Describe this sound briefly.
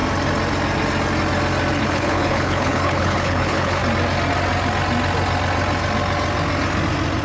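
Large tractor's engine idling steadily, heard from inside the closed cab.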